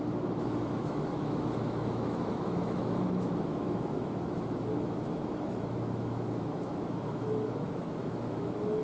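A stationary 1900 series streetcar's rooftop air conditioner and onboard equipment running with a steady hum.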